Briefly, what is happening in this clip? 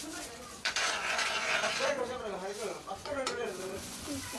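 A utensil stirring and scraping in a metal wok of sweet and sour sauce.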